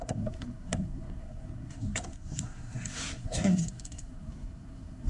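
Locking pliers clinking and clicking against a sheared bolt stub in a cast-iron engine block as they fail to grip, with a louder low thump about three and a half seconds in.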